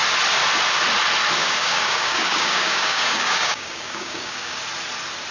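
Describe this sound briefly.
Sliced oyster mushrooms sizzling in hot oil in a kadhai as they give off their water, with a wooden spatula stirring them.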